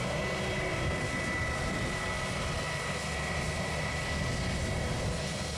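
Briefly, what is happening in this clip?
Twin jet engines of an Airbus A320-family airliner running loud and steady as it takes off.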